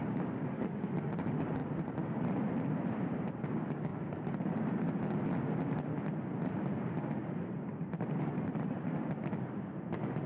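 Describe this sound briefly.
A professional aerial fireworks barrage at finale pace.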